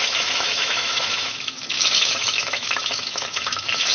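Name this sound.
deep frying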